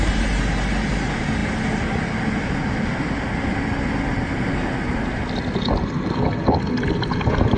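Waterfall water rushing and splashing over rocks, heard close up with the spray washing over the camera, a steady rush with a few sharper splashes in the last two seconds.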